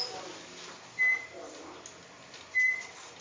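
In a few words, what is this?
elevator beep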